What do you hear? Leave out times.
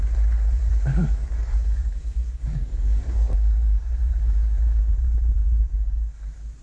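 Wind buffeting the camera microphone of a skier going downhill, a loud steady low rumble, with the skis hissing over packed snow.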